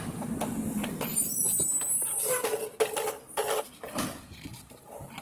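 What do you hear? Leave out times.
Heil automated side-loader garbage truck working a cart: the diesel runs while the arm lifts and dumps.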